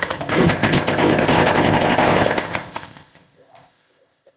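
Sewing machine stitching at speed: a rapid, even clatter of needle strokes for about three seconds, then slowing and stopping.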